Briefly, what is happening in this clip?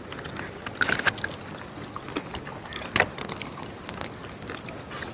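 Scattered small cracks and clicks of cooked crab shells being broken apart by hand and chewed, over a faint steady background.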